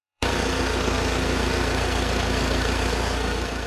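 Police van's engine idling steadily with a low hum, cutting in abruptly about half a second in and easing off slightly near the end.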